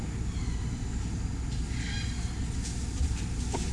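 Steady low rumble, with a faint high chirp about two seconds in and a single soft knock a second later.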